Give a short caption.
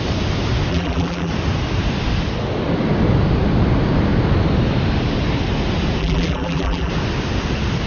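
Waterfall and creek water rushing as a steady, even noise.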